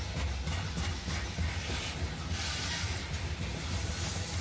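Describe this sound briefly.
CSX freight train of hopper cars rolling past at close range over a bridge.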